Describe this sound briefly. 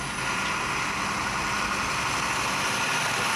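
A truck's engine running close by, a steady heavy drone with no change in loudness.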